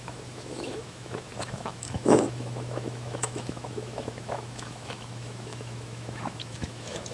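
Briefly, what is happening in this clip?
Close-miked chewing and wet mouth sounds of a person eating noodle soup, with soft smacks and scattered clicks.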